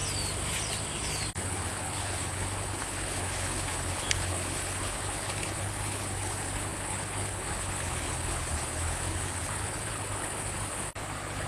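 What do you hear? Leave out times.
An engine-driven water pump runs steadily with a low hum.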